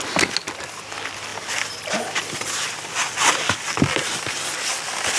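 Footsteps and a few irregular knocks, with faint voices in the background.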